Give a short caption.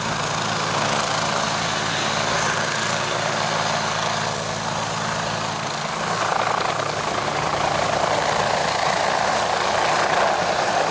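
Two turbine helicopters, a Bell AH-1 Cobra and an MBB Bo 105, running their turboshaft engines and rotors as they lift off and fly a display together.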